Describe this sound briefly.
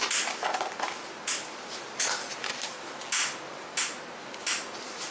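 Pages of a large photo book being turned and handled.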